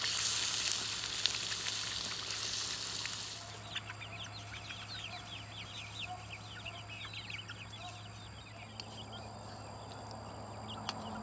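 Raw chicken pieces sizzling loudly for a few seconds as they are added to a hot oiled wok. After that, a flock of chickens clucks and chirps close by in a run of many short, quick calls.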